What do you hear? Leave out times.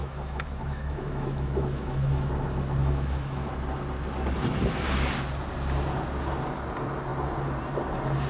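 Steady low hum heard from inside a moving cable car cabin as it travels along its cable, with a few light clicks and knocks from the cabin.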